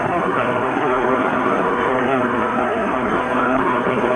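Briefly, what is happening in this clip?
Vittorazi Moster two-stroke paramotor engine and propeller droning steadily in flight.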